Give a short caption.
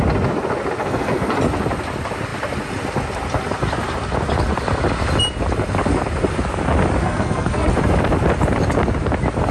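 Komatsu PC210 crawler excavator's diesel engine running steadily under load as the machine travels and slews.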